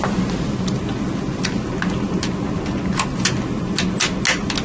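Light, irregular clicks and taps of pliers working the plastic push-button plate and sheet-metal bracket tab of a circuit breaker, about a dozen, with two louder clicks about four seconds in.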